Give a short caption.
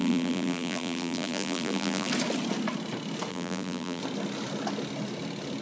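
Panda compact portable washing machine running a wash.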